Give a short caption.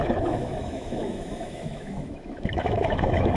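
Scuba diver breathing through a regulator underwater.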